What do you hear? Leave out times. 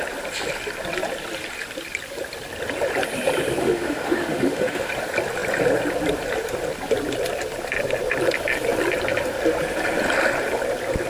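Muffled water noise picked up by a camera underwater: a fluctuating rush and gurgle, with a few brief splashy bursts.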